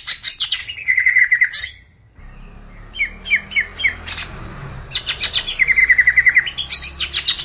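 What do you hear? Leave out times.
Male greater green leafbird (cucak ijo) singing loud, harsh, sharp rolling phrases. Each phrase is a rapid trill of notes sweeping down from high to lower pitch, and about seven phrases come in quick succession with short pauses between them.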